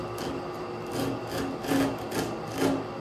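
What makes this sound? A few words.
chisel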